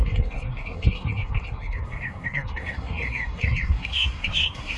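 Wild birds calling: a fast run of short, high chirps that grows louder towards the end, with a few drawn-out low notes, over a steady low rumble.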